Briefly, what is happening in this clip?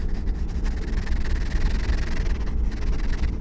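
Staedtler graphite pencil shading on sketch-pad paper: a dry, scratchy rubbing of the lead in runs of quick strokes, broken by brief pauses.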